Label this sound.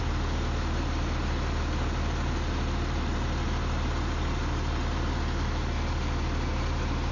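fire truck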